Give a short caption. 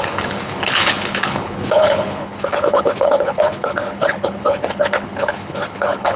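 A metal spoon knocking and scraping inside a stainless steel mixing bowl as saucy marinated chicken wings are tipped out.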